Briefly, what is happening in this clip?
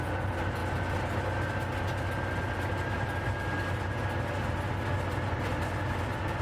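ER2 electric multiple unit running, heard from the driver's cab: a steady low hum with faint whines that slowly rise in pitch as the train picks up speed.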